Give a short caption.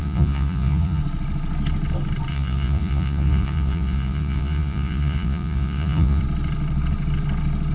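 Small outboard motor running at a steady low idle, a continuous low hum, with a few short clicks and knocks from fishing gear against the aluminium boat.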